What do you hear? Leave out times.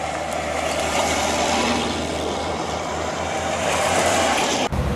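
KTO Rosomak 8×8 armoured vehicle driving on a dirt track: diesel engine running with a low drone and tyre and road noise.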